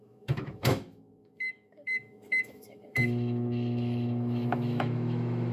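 Microwave oven being started: a couple of knocks, four short keypad beeps about half a second apart, then the oven starts running with a steady hum.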